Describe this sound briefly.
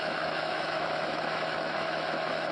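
Motorbike engine running while riding, under a steady rush of wind noise.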